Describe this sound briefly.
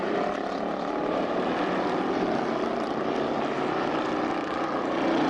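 Several dirt-track stock cars racing in a pack, their engines running hard together, the pitch wavering up and down through the turns.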